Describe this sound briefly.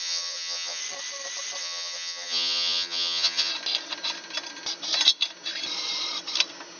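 Power tools working steel in three cuts: first a steady hiss of a tool on a steel box.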